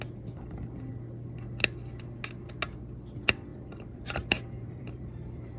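Handling of a washing machine control circuit board: a handful of irregular sharp clicks and taps, the loudest about two seconds in and again a second and a half later, with a quick cluster near the end, over a faint low steady hum.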